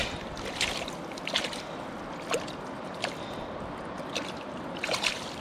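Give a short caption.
Steady rush of flowing river water, with irregular small splashes and trickles close by.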